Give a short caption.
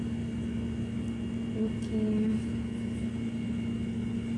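Steady mechanical hum with a constant droning tone, from a machine running in a small room.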